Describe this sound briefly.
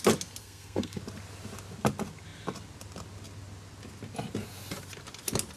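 Hand tools working a cylinder-head stud nut: a ratchet and a torque wrench making scattered metal clicks and clinks.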